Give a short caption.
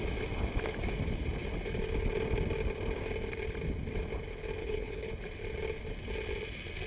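A vehicle driving along a dirt track, heard from inside its cabin: a steady low rumble of engine and tyres on the dirt, with a steady hum.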